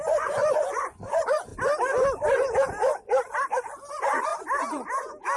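A pack of mixed-breed dogs barking all at once: many overlapping high barks and yelps in quick succession, dropping off briefly just before the end.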